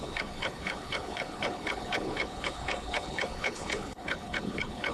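Steady, even ticking, about four ticks a second, like a clock.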